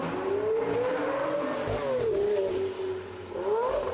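Supercar engine revving in a road tunnel: the engine note climbs, drops about two seconds in, then climbs sharply again near the end.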